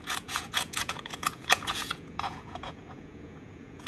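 Scissors snipping up the side of a paper cup: a quick run of sharp snips for about two seconds, then a few more, spaced out and fainter.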